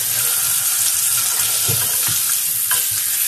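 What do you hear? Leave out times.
Marinated chicken frying in hot oil in a nonstick pan: a steady sizzling hiss.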